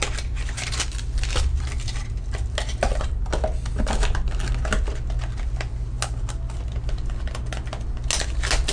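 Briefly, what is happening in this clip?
Trading card packaging being unwrapped and handled: foil and plastic wrap crinkling, with many sharp clicks and taps from the card-stock pack box, over a steady low hum.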